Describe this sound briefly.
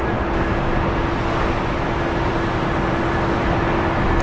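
Airbus A319-132's IAE V2500 jet engines running at takeoff power as the airliner rolls down the runway: a steady, even noise with a constant hum.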